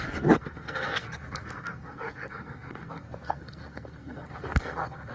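A Plott hound-type dog panting close to the microphone in quick, even breaths. A loud scuffle of handling noise in the first half second and a single sharp knock near the end.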